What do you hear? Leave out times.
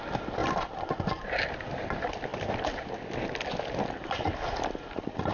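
Footsteps crunching through snow in a larch thicket, with dry twigs and branches snapping and brushing against the body. The crunches and cracks come irregularly.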